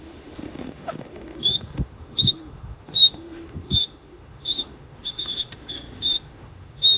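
Female grey francolin (teetar) calling: a series of about eight short, high-pitched notes, each well under a quarter of a second, spaced a little under a second apart.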